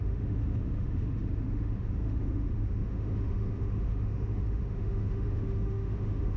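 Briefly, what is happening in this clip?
A 1997 Ford F-350 pickup's engine running steadily.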